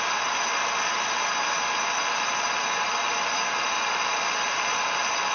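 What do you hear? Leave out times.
Station platform electric bell ringing continuously, the signal given while a train stands at the platform before it departs.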